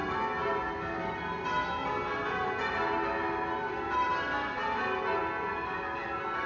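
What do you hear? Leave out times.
Church tower bells being change-rung: a continuous run of overlapping bell strikes whose order keeps shifting, each note ringing on into the next.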